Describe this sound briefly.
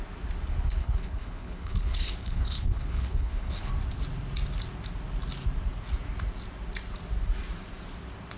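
Close-up chewing and crunching of fried grasshoppers.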